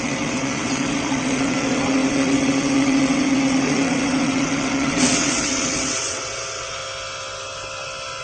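Cosmos VMC vertical machining centre milling the flights of a steel feeder screw turned on its 4th-axis rotary table: a steady machining hum with a strong low tone. About five seconds in there is a brief hiss, and soon after the low tone drops away and the sound gets a little quieter.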